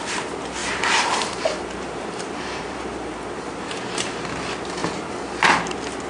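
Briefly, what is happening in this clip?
Stiff cardboard pages and flaps of a children's lift-the-flap book being flapped and turned by a baby's hands: irregular sharp clacks and short paper rustles.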